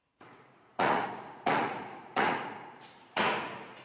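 A hammer striking wood in a steady series of sharp blows, starting about a second in and coming a little under a second apart, each leaving a ringing echo.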